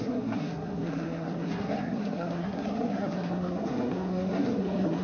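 A motor engine running steadily at low revs, a low hum that climbs slightly in pitch and grows a little louder in the second half, with faint voices in the background.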